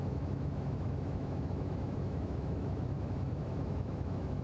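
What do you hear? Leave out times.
Cessna Caravan's PT6A turboprop engine and propeller droning steadily in flight, heard from inside the cockpit. There is a deep, even hum with a faint high whine above it.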